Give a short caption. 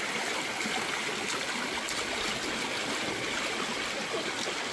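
Shallow stream running steadily over rocks.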